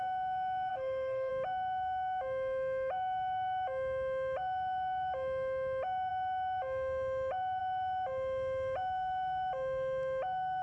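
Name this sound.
crossing alarm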